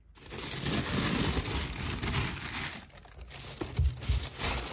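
Tissue wrapping paper crinkling and rustling as a hand moves around inside a cardboard shoebox, with a short dull thump about four seconds in.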